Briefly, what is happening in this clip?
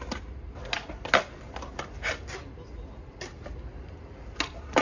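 Skateboard riding on concrete: wheels rolling with a steady low rumble, broken by many sharp clacks of the deck and trucks hitting the ground at irregular intervals, as from pops and landings.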